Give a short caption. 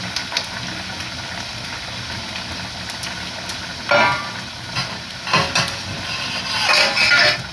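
Sausages sizzling in oil in a metal frying pan, with a few sharp metal clinks and knocks of a spoon and utensils against the pan as they are turned and arranged.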